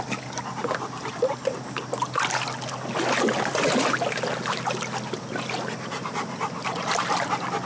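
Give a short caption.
Bernese mountain dog panting as it swims.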